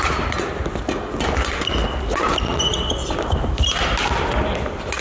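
Badminton play on a sports-hall court: a string of sharp racket hits on the shuttlecock and footfalls, with brief high squeaks of shoes on the court floor, echoing in the large hall.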